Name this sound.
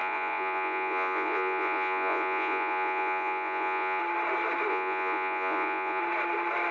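radio static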